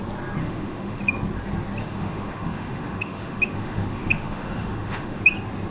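Whiteboard marker squeaking as it writes: short high squeaks of much the same pitch, coming irregularly about once or twice a second, over a faint room hum.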